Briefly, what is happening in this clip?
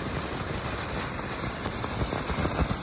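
Steady high-pitched drone of insects in the field.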